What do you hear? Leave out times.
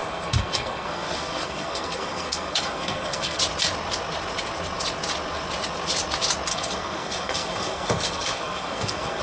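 Plastic slotted spatula scraping and clicking against a non-stick frying pan while stirring scrambled egg and tomato, in irregular strokes.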